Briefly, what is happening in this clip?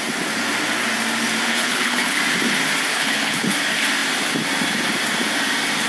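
Steady hiss of rain with a truck engine running underneath.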